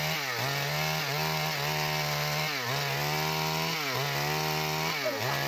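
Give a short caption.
STIHL chainsaw running at high revs while rip-cutting a log lengthwise into planks.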